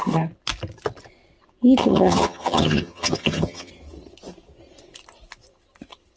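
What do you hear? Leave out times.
Mostly speech: a voice talking in three short spells, with small clicks and rustles in between.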